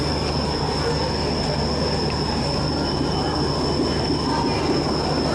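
Steady stadium background noise during the race, with a constant thin high-pitched whine and a low hum underneath, and a few faint distant voices.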